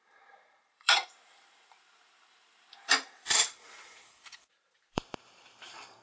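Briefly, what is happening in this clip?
A few sharp metallic clinks as a steel plane blade is handled and knocked against metal, three of them, the third the loudest.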